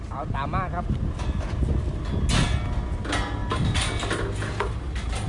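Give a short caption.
Footsteps climbing metal stair steps and onto stage decking.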